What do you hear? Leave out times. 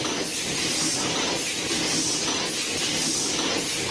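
Automatic facial-mask folding and bagging machine running steadily: a continuous mechanical clatter in a quick repeating cycle, with hiss from its compressed-air actuators.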